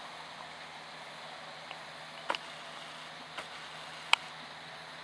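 John Deere 6320 tractor's diesel engine running steadily under load as it pulls a Kverneland four-furrow plough through the soil. Three sharp clicks come in the second half, the last the loudest.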